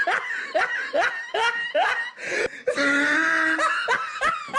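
Young child laughing in short repeated bursts, a few a second, each rising in pitch, with a longer drawn-out squeal about three seconds in.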